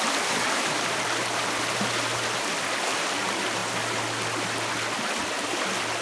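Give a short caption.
Fast-flowing stream rushing in whitewater, a loud steady hiss.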